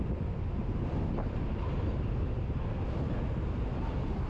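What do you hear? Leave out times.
Car driving at speed on a highway: a steady low rumble of tyres on the road, with some wind noise.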